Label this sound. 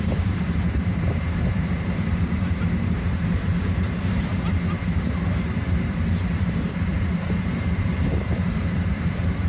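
train horn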